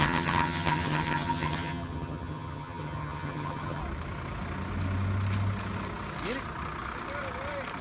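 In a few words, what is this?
truck engine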